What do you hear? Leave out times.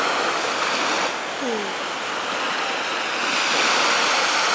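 Small waves washing onto a sandy beach: a steady surf hiss that swells and eases slightly.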